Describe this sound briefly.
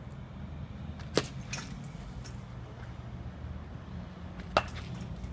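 Baseball bat hitting soft-tossed balls.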